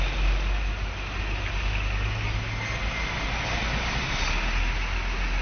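Steady low rumble of road vehicles and traffic, with no siren sounding.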